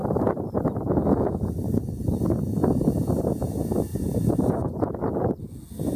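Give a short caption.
Wind buffeting a camera's built-in microphone.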